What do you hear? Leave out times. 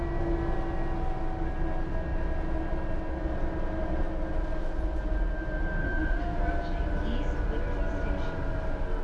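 Interior ride noise of a 2013 New Flyer D60LFR articulated diesel bus on the move.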